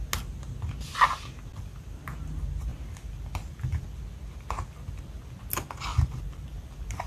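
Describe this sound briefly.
Paper sticker handling up close: a sheet of paper stickers rustling and crinkling as stickers are peeled off and pressed onto a paper journal page with metal tweezers. Scattered sharp clicks and taps throughout.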